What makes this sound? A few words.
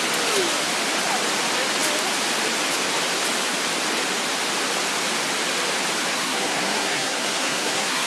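creek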